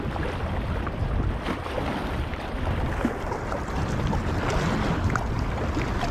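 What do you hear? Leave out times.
Wind buffeting the microphone over water lapping around a shallow rock shelf.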